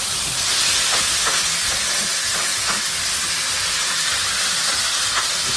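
Diced raw chicken sizzling in a hot frying pan of oil, a loud, steady hiss. A few faint taps come from the knife as the last pieces are scraped off the cutting board into the pan.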